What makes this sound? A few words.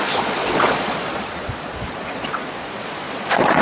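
waves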